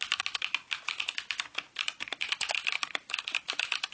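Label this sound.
mechanical keyboard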